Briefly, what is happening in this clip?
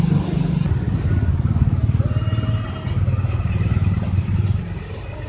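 Tabby mother cat purring up close while her newborn kittens nurse: a steady low rumble that swells and eases with each breath.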